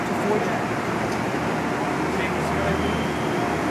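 City street sound: steady traffic noise with scattered voices of people nearby, and a low vehicle rumble that swells through the middle.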